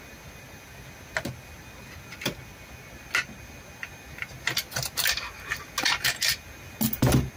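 Scattered small clicks and taps of a screwdriver and small parts against an RC car's metal chassis plate, a few lone ticks at first, then bunching into a quick run of clicks in the last few seconds.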